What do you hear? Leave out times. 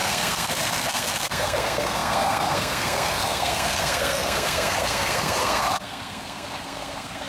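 Hot spring water running steadily from a pipe into a tiled bath.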